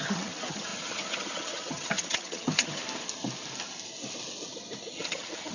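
Foil-and-leaf-wrapped fish sizzling over a wood fire: a steady hiss of juices bubbling inside the parcel, with scattered small pops and crackles.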